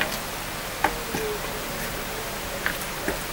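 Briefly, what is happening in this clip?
A hand kneading sliced raw beef in a sticky marinade of egg and starch on a ceramic plate.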